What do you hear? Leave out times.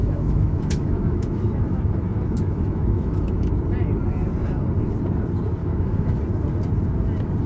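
Cabin noise inside a Boeing 737 taxiing after landing: a steady low rumble of the engines and the rolling airframe.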